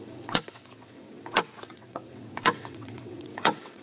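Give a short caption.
Large camp knife with a 13-inch ATS-34 steel blade chopping into a heavy piece of wood.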